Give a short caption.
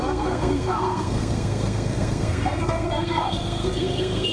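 Shouting voices over the steady low running of motorcycle engines riding alongside a racing bullock cart.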